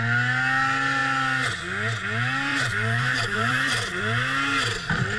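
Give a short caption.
Turbocharged two-stroke engine of a 2013 Polaris Pro RMK snowmobile with a BoonDocker turbo kit, revved up and down over and over as the sled is worked through deep snow between trees.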